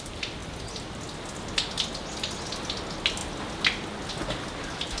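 Hot water poured from a saucepan onto a towel draped over a pig carcass, soaking in and dripping with scattered soft ticks. This is the scalding douse that loosens the hair for scraping.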